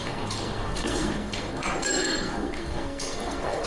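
Dishes and tableware clinking: a few light knocks, then one ringing clink about two seconds in.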